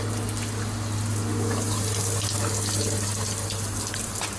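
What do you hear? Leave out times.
Water running from a hose and splashing steadily, as an animal is being washed, with a low steady hum underneath and a few faint clicks.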